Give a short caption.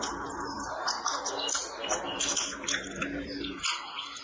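Close-miked chewing of rice and chicken curry eaten by hand, with many irregular wet clicks and smacks and the soft squish of rice being mixed by fingers on a steel plate.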